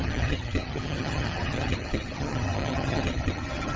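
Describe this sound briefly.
Thalys TGV PBA high-speed trainset passing close by: a steady deep rumble from its coaches.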